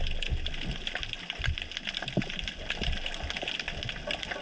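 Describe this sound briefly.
Underwater sound through a GoPro's housing.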